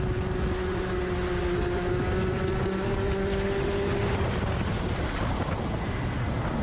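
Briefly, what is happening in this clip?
Rotax kart engine at racing speed, heard onboard: its pitch climbs, holds and drops several times over the lap, rising along the straights and falling into the corners. Wind rushes over the microphone.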